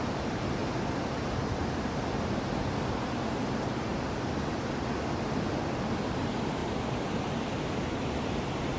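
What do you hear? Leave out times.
Steady roar of heavy ocean surf and wind, an even noise with no single wave crash standing out.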